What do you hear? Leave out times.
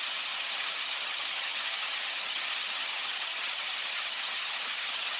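Small waterfall: a curtain of water and thin falling strands splashing onto stepped rock ledges, a steady, bright hiss that does not change.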